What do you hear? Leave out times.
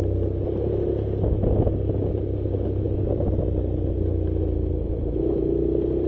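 Honda NC700's parallel-twin engine running at low revs on a rocky dirt-track descent, its pitch rising and falling gently, with tyre noise over gravel and scattered knocks and rattles as the bike rolls over stones.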